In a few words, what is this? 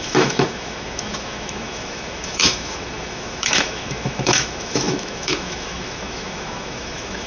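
craft tool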